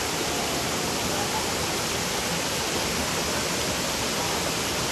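Loud, steady rush of a waterfall: falling water hissing evenly, with no breaks.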